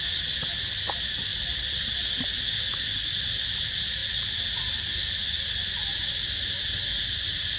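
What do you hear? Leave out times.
Steady, high-pitched chorus of insects droning without a break.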